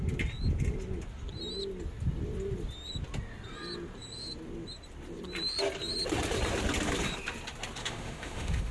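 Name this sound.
pigeon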